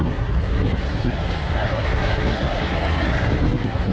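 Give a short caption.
Heavy wind buffeting the microphone of a camera moving at inline-skating speed: a continuous rumble and hiss with gusty swells.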